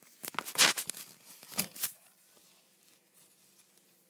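Handling noise from a phone being moved about: its microphone rubbing and knocking against clothing in a quick run of sharp rustles and scrapes, loudest at the very start and dying away after about two seconds.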